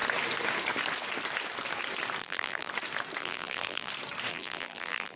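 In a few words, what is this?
applause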